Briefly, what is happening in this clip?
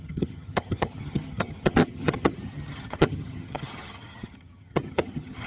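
Aerial fireworks going off.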